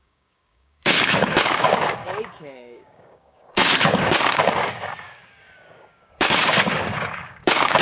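AK-pattern rifle fired in single shots: about six shots, several in quick pairs, each trailing off in a long echo.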